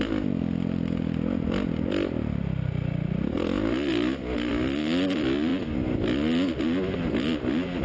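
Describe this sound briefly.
Motocross bike engine revving hard and dropping back over and over as it is ridden around a dirt track.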